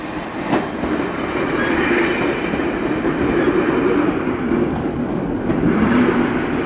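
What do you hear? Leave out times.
British Rail Class 421 (4-CIG) slam-door electric multiple unit approaching along the platform and passing close by, its running noise growing steadily louder and peaking as the coaches go past, with a few sharp clicks from the wheels on the track.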